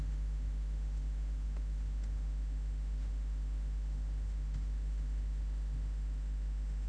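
Steady low electrical hum in the recording, with a few faint clicks from the computer keyboard and mouse as text is entered in the editor.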